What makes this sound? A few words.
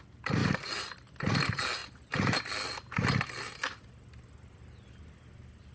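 string trimmer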